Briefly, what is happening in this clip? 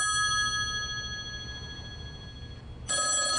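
Telephone ringing.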